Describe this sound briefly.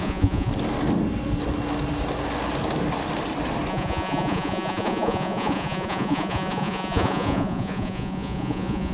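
Hydraulic stone splitting machine pressing its toothed blades into a stone block.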